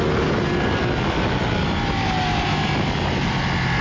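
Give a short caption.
Onboard sound of a sport motorcycle at speed on a race track: the engine's pitch rises again and again as it accelerates through the gears, under heavy wind noise on the microphone.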